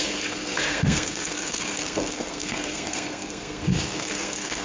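Wooden rolling pin rolled over a thin sheet of dough on a countertop: a fine crackly rubbing, with two soft knocks of the pin, about a second in and near the end.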